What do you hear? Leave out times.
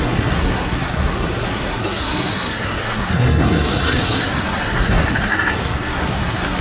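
Forest ambience with wild animal calls.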